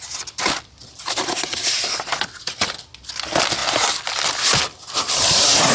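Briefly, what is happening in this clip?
Clear plastic bubble mailer being torn open and crinkled by hand to unpack a book, in irregular bursts of rustling broken by short pauses.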